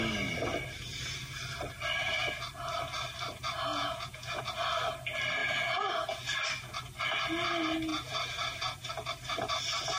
Sound effects > Human sounds and actions
Hotel fuck
staying in a hotel listening to a hot fuck in the room next to me